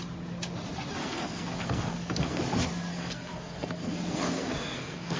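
Store background: a steady low mechanical hum with scattered small clicks and knocks.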